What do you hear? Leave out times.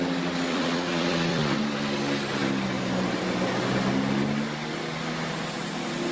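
Seaplane's turboprop engines heard from inside the cockpit as the pilot brings up power for takeoff. A high turbine whine rises steadily in pitch.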